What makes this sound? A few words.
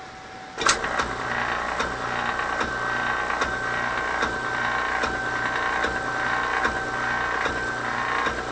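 brake lathe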